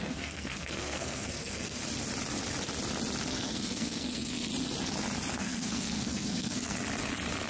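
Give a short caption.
Water jet spraying over a soap-covered rug, rinsing the foam off: a steady hiss of spray and splashing water.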